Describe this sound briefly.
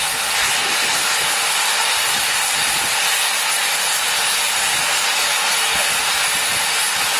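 Steady hiss of steam escaping from a standing saddle-tank steam locomotive.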